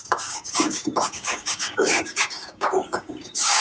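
Chalk writing on a chalkboard: a run of short, irregular scratchy strokes as a word is written, ending near the end in one longer stroke as the word is underlined.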